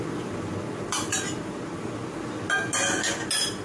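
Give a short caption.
Metal spoon and spatula clinking against a frying pan as fried potato wedges are added to simmering chicken broth.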